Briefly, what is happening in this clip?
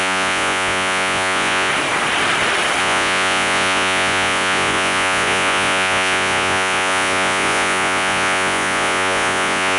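Steady rushing background noise, even and unbroken, with no distinct calls or knocks standing out.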